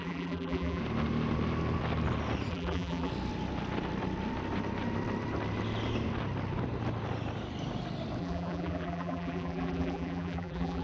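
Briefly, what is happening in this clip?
Go-kart running at racing speed, its whine slowly rising and falling in pitch as it speeds up and slows through the corners, over a steady rumble.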